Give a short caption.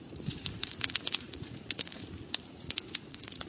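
Wood fire crackling.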